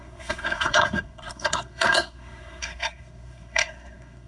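Small metal parts of a caulking gun clinking as it is reassembled, a washer being fitted onto its metal plunger rod: several separate light clinks, the loudest about two seconds in.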